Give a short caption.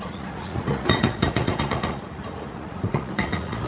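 Demolition site noise.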